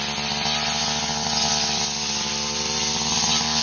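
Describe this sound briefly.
Backpack brush cutter engine running steadily at high speed as the blade cuts through dense weeds. Its pitch rises and dips slightly as the load changes.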